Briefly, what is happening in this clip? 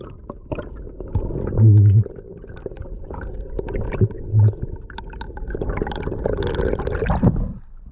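Water sounds picked up by a diving camera underwater and at the surface: gurgling and sloshing over a steady low rumble, broken by many short knocks and splashes.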